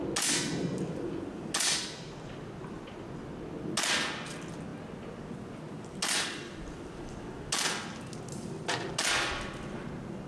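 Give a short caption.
WE SCAR gas-blowback airsoft rifle firing single shots, each a sharp crack with the bolt cycling, about thirty in all.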